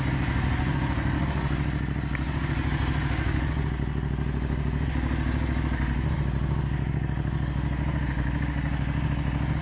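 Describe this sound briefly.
2013 Ducati Hypermotard SP 821's 821 cc L-twin engine, fitted with a Termignoni full race exhaust, running steadily at idle or low revs without revving.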